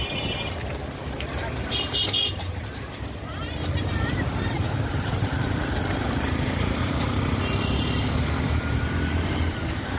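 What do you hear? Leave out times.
Busy city road traffic heard from a moving vehicle: a steady engine and road rumble.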